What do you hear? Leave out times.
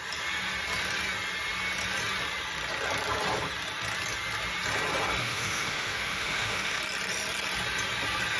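Electric hand mixer running, its two beaters whipping cream cheese, peanut butter and brown sugar in a glass bowl.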